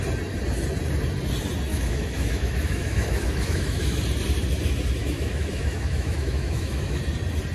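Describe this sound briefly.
Freight train rolling past, a loud, steady low rumble.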